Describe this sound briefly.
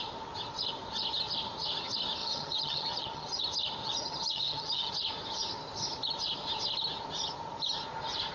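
Many rapid, high-pitched bird chirps, continuous and overlapping, over a faint steady tone.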